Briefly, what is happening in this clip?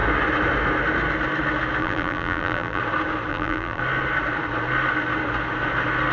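1996 Arctic Cat Bearcat 340 snowmobile's two-stroke engine running steadily under way.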